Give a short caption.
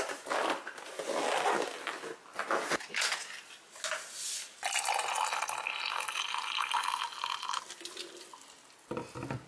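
Ceramic mug and spoon clinking and clattering in a long run of quick knocks while hot cocoa is made.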